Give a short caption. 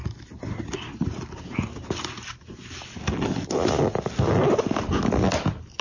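Great Pyrenees puppy chewing and tearing at a cardboard box, making irregular crunching, scraping and tearing noises as its teeth work the cardboard.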